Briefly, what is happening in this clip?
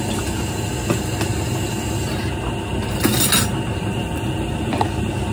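Gas stove burner running under a lidded pot, a steady noise, with a few short knocks.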